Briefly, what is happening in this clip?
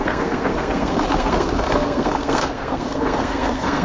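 Mountain bike rolling along a gravel and dirt singletrack.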